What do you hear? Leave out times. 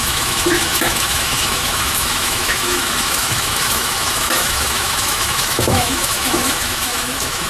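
Diced bacon and onions sizzling steadily in a frying pan, with a few short knocks and scrapes of a wooden spoon against the pan as it is stirred.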